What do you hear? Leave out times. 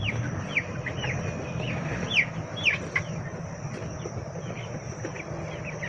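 A large flock of young broiler chickens peeping and chirping, many short high calls overlapping one another.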